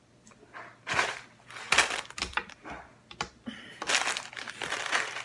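Plastic snack bag of puffed corn balls crinkling and rustling as it is handled, a few short crackles at first and then steady busy crinkling over the second half.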